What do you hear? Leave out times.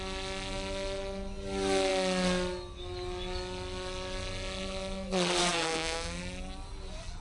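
Eachine E120S small electric RC helicopter in flight: a steady buzzing whine from its motor and rotors that swells loudly several times as it sweeps close past, the pitch dropping as each pass goes by and shifting as it manoeuvres.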